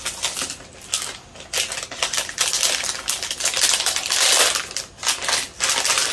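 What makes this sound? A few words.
plastic bag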